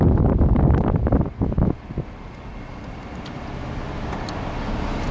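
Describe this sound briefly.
Car cabin noise while driving: steady low engine, road and wind rumble.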